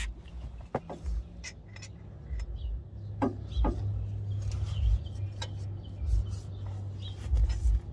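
Rag rubbing and scrubbing on the oily engine block as it is wiped clean with brake cleaner, with scattered small clicks and knocks from handling.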